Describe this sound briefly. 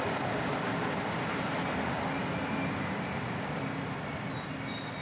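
Train running on the rails through the station, its wheels squealing at high pitch.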